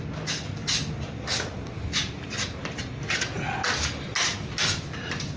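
Putty knife scraping in quick repeated strokes, about two a second, as joint compound is spread and smoothed on drywall; a few strokes a little past the middle are louder.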